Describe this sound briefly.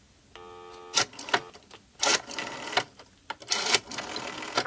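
Rotary telephone dial being wound and released digit after digit, its spring return whirring and clicking out each number's pulses.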